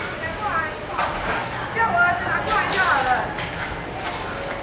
Aly., Ln., Tonghua St. - Walking in a small alley
Walking in a small alley, There are nearby temple festivals
Sony Hi-MD MZ-RH1 + Sony ECM-MS907